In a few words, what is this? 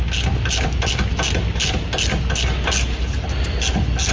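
ratchet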